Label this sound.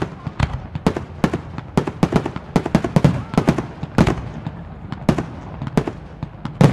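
fireworks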